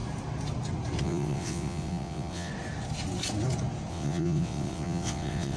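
A few scattered light clicks and knocks from hands working the PVC condensate drain-line fittings on an air handler, over a steady low hum, with a short murmur of voice about two-thirds of the way through.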